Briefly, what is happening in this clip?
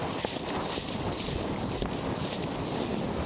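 Wind rushing over the microphone of a rider's camera during a horse's canter, with the horse's hoofbeats thudding under it.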